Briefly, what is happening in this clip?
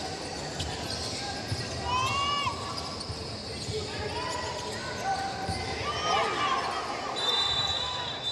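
Indoor basketball game on a hardwood court: the ball bouncing, sneakers squeaking in short chirps again and again, and crowd chatter echoing in a large gym.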